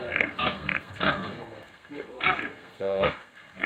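Young boar grunting repeatedly, with one longer pitched squeal about three seconds in, as it resists being pulled on a rope out of its pen.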